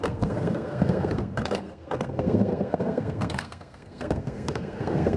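Skateboard wheels rolling across a mini ramp, a rumble that swells and fades as the rider rides back and forth. Several sharp clacks of the trucks and tail hitting the coping and ramp cut through it.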